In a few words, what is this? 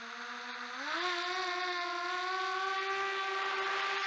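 quadcopter motors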